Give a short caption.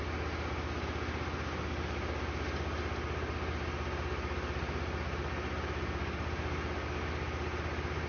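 Tractor engine running steadily under load, driving a Fahr KH 4 rotary hay tedder through the PTO shaft.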